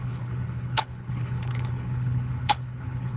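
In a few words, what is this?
pulley puller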